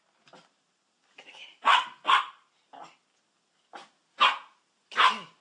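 Small dog barking at a cat in short, sharp barks: a few quiet ones among four loud ones, spaced irregularly.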